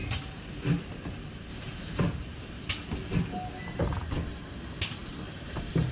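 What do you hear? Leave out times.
GWR Hall class steam locomotive moving off slowly.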